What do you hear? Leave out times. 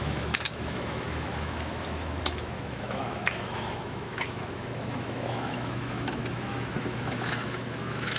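Scattered sharp metal clinks and taps of hand tools being handled under a car, over a steady low hum.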